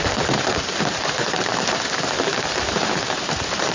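Steady rain falling, a dense patter of individual drops over a constant hiss.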